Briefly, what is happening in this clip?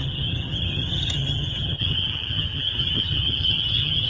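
Dense chorus of many spring peepers and chorus frogs calling at once: a steady mass of high, short rising peeps overlapping without a break.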